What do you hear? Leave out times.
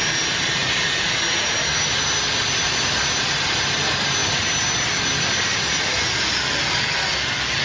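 Electric angle grinder cutting into a motorcycle's steel engine-mount bracket: a steady grinding hiss with a high whine over it.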